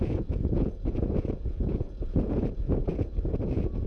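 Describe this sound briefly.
Wind buffeting a GoPro camera's microphone on a track bike ridden at speed, a loud, low, rumbling rush that rises and falls without pause.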